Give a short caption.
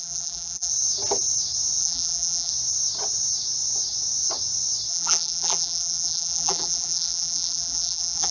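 Steady, loud, high-pitched buzzing of insects.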